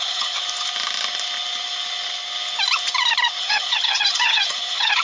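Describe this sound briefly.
A 3D-printed ABS box squeaking against its build sheet as it is twisted free.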